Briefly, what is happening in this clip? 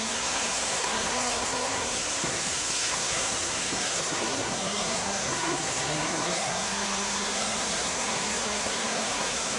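Gaerte 166 ci inline racing engine of a midget race car at full throttle, heard from the cockpit.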